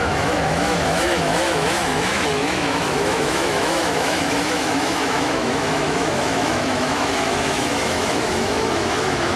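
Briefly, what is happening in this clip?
Dirt super late model race cars' V8 engines running hard around the oval, loud and continuous, the engine note rising and falling as the cars go through the turns and down the straights.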